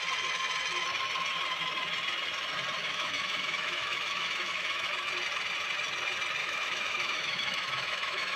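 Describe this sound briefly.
Electric drill spinning a cylinder hone inside the liner bore of a Massey Ferguson 385 tractor engine block, running steadily with the hone scraping against the liner wall as it is honed and polished.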